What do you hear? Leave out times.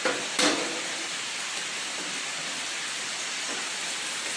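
Stainless steel sear-burner lid on a Vermont Castings gas grill being lifted and let down by hand.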